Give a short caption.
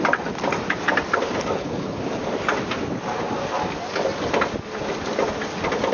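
Wind buffeting the microphone over the rattle of a Mack bobsled roller coaster car in motion, with frequent sharp clicks and knocks.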